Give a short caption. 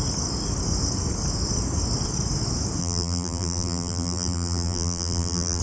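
Steady, high-pitched insect noise in the garden vegetation, holding an even pitch throughout.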